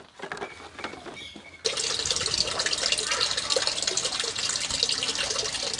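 A few faint knocks and rustles, then, from about one and a half seconds in, a sudden, steady rush of running water splashing down.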